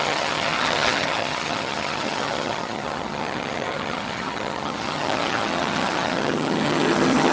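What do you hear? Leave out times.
Small waves breaking gently and washing up a sandy beach on a calm sea.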